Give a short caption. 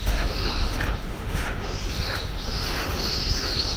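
Small birds chirping continually in high, rapid twittering calls, over faint regular footsteps on a path and a low wind rumble.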